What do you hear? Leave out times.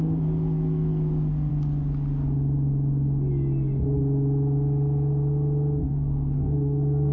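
Single-turbo Toyota 2JZ inline-six running steadily at low revs.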